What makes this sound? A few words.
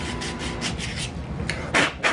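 sandpaper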